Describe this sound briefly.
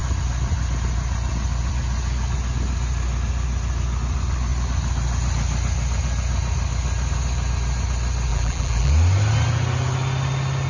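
Carbureted engine of a modified 1941 vehicle idling steadily.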